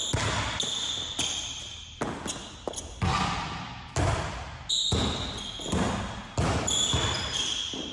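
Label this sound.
basketball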